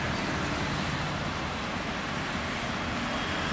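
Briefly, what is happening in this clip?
Steady road traffic: cars and motorcycles passing on a busy street, a continuous rush that swells and eases gently.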